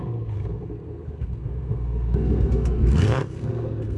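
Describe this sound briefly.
Ford Mustang GT's 5.0-litre V8 idling through an Xforce Varex active exhaust and being blipped: several short revs that rise in pitch and drop back to idle.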